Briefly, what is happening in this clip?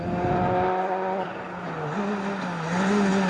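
Rally cars coming past one after another under hard acceleration. Each engine note climbs through the gears and drops on lift-off and downshifts, and the sound breaks off abruptly between cars.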